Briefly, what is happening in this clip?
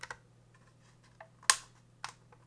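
Small plastic clicks as the clipped-on top shell of a DJI Mavic Pro drone is worked loose with a pry tool.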